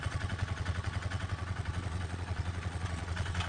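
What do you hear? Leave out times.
Hinota walk-behind two-wheel tractor's single-cylinder diesel engine running steadily under load as it pulls a plow through sandy soil.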